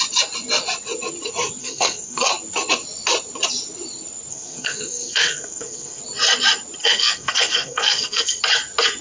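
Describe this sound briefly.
Small hand file rasping back and forth on the edge of a wooden board, in runs of quick strokes with short pauses, smoothing the freshly cut wood. A steady high insect drone runs behind.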